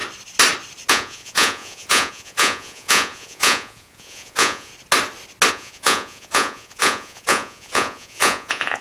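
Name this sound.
hammer on anvil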